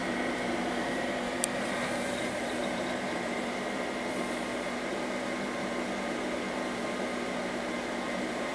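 An IBM PC RT 6150 running: a steady hum and fan whir from the machine, with one faint click about one and a half seconds in.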